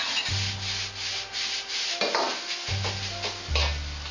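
Metal ladle scraping and turning rice in a Chinese wok, in repeated quick strokes, with the rice sizzling and a gas wok burner running steadily underneath.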